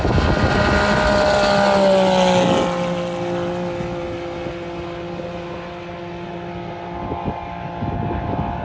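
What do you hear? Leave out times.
Off-road race buggy's engine running hard as it passes close by.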